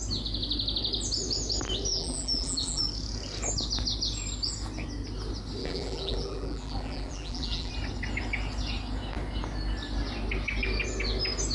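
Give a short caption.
Small birds chirping in repeated short calls over a steady low hum.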